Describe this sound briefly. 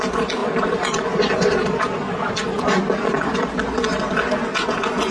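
Close-miked eating of instant noodles.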